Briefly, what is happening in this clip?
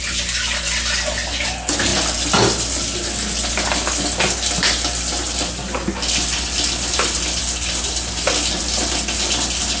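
Kitchen tap running into a stainless steel sink while dishes are washed by hand, with a few sharp clinks of pots and lids.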